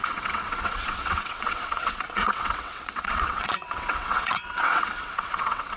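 Mountain bike rattling and clattering over a rough dirt trail, with frequent small knocks and two sharper jolts near the middle.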